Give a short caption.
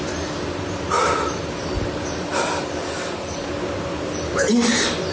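A man's short, forceful breaths during push-ups, one puff with each rep, about four in all.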